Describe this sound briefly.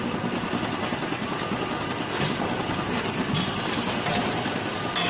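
Automatic case packing machine running.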